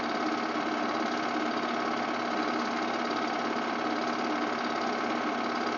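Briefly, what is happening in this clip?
Film projector running steadily, its mechanism giving a constant whirring clatter.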